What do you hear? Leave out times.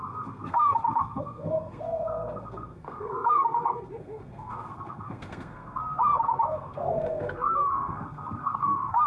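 Zebra doves (perkutut) cooing in rapid, rolling phrases. Several birds' calls overlap.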